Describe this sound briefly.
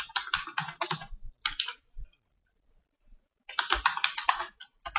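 Keystrokes on a computer keyboard, typed in about four short runs with pauses between them.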